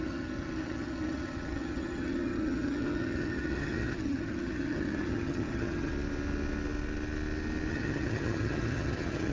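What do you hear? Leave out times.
Kawasaki Ninja 400 parallel-twin engine running at road speed. Its note climbs slowly and drops sharply a few times, over a heavy low wind rumble on the helmet microphone.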